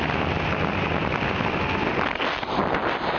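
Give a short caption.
Wind buffeting the microphone with a motor running underneath, a faint hum coming and going in it.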